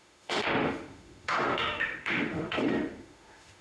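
Pool cue striking the cue ball, then a run of sharp billiard-ball clacks as the balls collide with each other and the rails: five hard hits in about two and a half seconds, each ringing briefly.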